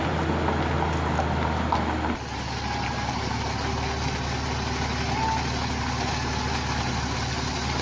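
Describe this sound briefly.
Diesel engine of a loaded logging truck running at low speed, a steady low drone.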